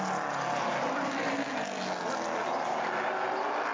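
Several super stock race cars running at full speed on an asphalt oval track, their engines loud and constant, with the pitch sliding up and down as the cars go through the turn and pass.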